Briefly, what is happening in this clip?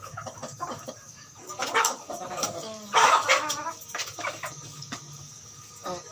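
A flock of native chickens clucking and calling, many short calls scattered throughout. Several sharp knocks cut in.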